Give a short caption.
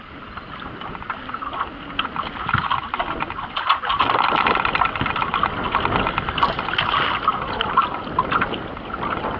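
Water lapping and slapping against a small aluminum boat's hull, with irregular sharp knocks and splashes.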